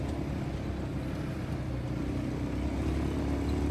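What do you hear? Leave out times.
ATV (quad bike) engines running as the quads ride along a rough track, the engine note rising and falling a little with the throttle.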